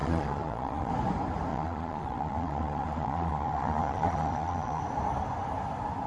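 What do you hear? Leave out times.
Steady running noise inside a Singapore MRT train carriage as the train travels between stations, an even drone with no breaks.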